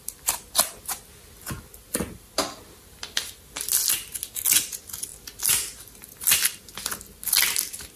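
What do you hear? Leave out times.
Coloured clay and slime cubes being pried and peeled out of a plastic ice cube tray and squeezed together.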